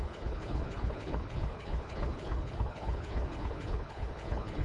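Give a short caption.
Fishing boat's inboard engine running steadily under way, a rapid, even low thumping with the rush of the hull through the water.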